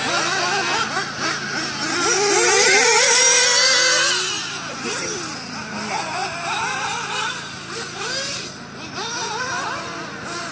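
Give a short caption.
Small engines of several radio-controlled off-road racing cars revving up and down, their high pitch wavering as they race around the track.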